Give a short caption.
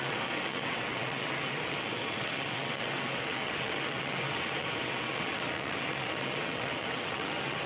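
Steady roar of a glassblowing hot shop's gas-fired glory holes and their burner blowers.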